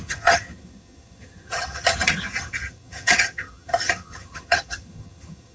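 Kitchen knife slicing a tomato on a plate: irregular clicks and taps as the blade cuts through and meets the plate, the sharpest about half a second in.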